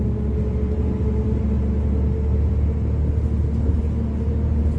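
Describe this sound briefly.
Steady engine and road rumble inside a moving bus.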